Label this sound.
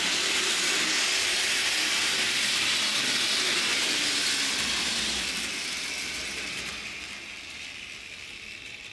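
model train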